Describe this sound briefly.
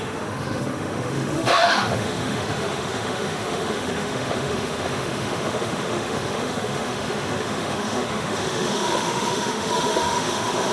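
Metal lathe running steadily, turning a steel bar while a lathe tool bit cuts it. A thin whine sits over the machine's hum.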